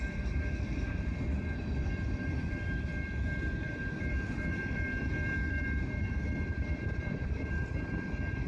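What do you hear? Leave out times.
Freight train cars rolling slowly past.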